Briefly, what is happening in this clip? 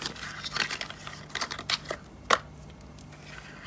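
Hands unwrapping and handling cosmetics packaging: crinkling and tearing of wrapping and a small cardboard box, mixed with sharp clicks and taps of a plastic compact case.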